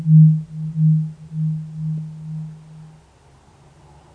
Sound effects > Objects / House appliances
Shovel gong 2
Nice sounding shovel Recorded with zoom H2n, edited with RX